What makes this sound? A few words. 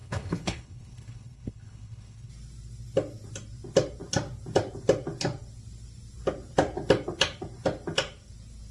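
hammer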